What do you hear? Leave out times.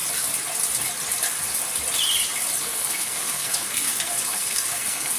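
Steady high hiss of background noise.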